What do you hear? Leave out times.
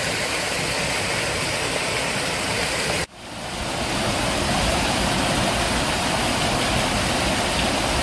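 Mountain stream rushing steadily, a dense even hiss of water.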